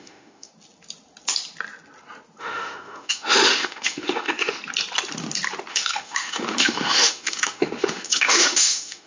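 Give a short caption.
A person eating pork-bone galbitang and cubed radish kimchi close to the microphone: wet chewing and slurping in irregular bursts, with short pauses between mouthfuls.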